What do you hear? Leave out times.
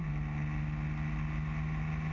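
Racing kart engine running hard at high revs, heard from on board. Its pitch holds fairly level with small steps along the straight.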